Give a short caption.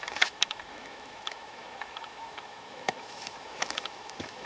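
Irregular rustling and sharp snaps of twigs and dry forest litter underfoot, over a faint steady hiss of running stream water.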